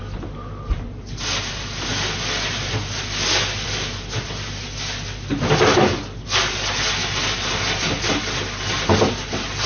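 Water running hard from a kitchen tap, turned on suddenly, cut off for a moment about six and a half seconds in, then running again.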